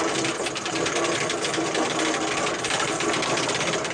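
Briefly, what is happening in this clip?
Rapid, continuous ratchet-like clicking from a sailboat's winch and furling gear as the in-mast furling mainsail is hauled out of the mast.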